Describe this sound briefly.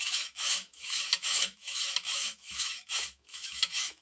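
Hacksaw blade cutting through a mountain bike fork's metal steerer tube held in a saw guide, in steady, even, rhythmic strokes.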